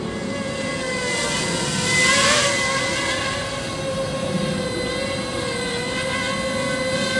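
Ladybird micro quadcopter's electric motors whining steadily, the pitch wavering a little as the throttle shifts, with a brief louder rush of noise about two seconds in.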